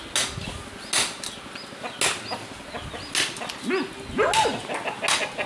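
Sharp chopping knocks on a wooden board, about one a second. Chickens cluck between the strokes.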